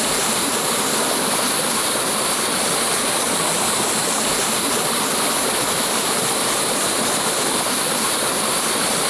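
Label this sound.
stream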